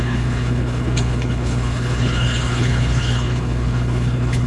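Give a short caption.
Shimano Plemio 3000 electric fishing reel whining as its motor winds in line against a hooked hairtail.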